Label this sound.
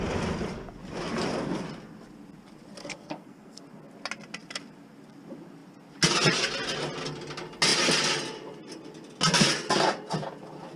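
vehicle engine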